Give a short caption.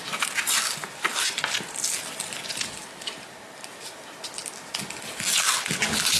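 Crinkling plastic IV fluid bag and medical tape being pulled off its roll and wrapped around the joint between the bag's port and a three-way stopcock to seal it, in short crackling bursts.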